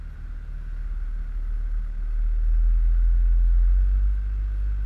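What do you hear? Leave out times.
Outboard motor of an inflatable coach boat running steadily under way, with a deep wind rumble on the microphone.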